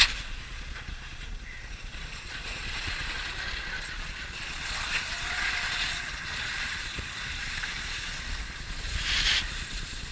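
Low rumble and wind noise on the microphone of a car-mounted GoPro as the car drives slowly over snow, with louder rushes of hiss at the start and again about nine and a half seconds in.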